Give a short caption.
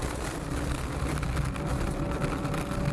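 Honda Civic rally car's engine pulling hard at high revs, heard from inside the cabin, its pitch climbing slowly and stepping abruptly a few times as gears change. Loose-gravel road noise and scattered knocks under the car run throughout.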